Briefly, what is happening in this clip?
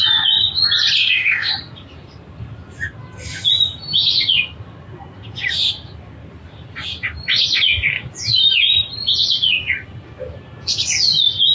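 Songbirds chirping: many short, high calls that sweep down in pitch, coming in quick clusters with brief pauses between them.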